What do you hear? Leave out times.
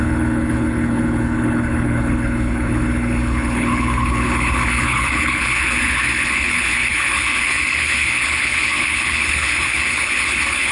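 Extra 330 LC aerobatic plane's six-cylinder engine and propeller running under heavy airflow rush over a wing-mounted camera.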